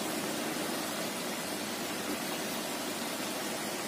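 Tempeh sticks deep-frying in hot oil, a steady even sizzle as they are par-fried to half-cooked.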